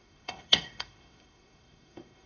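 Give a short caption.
Handling noises of a steel ATX power supply case and hand tools: irregular clinks, clicks and knocks as the case is turned over and pliers and a screwdriver work against the case and its fan cover.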